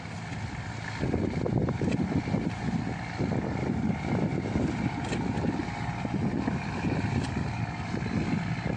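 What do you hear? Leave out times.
Boat engines running with a steady hum, while gusts of wind buffet the microphone with uneven low rumbles.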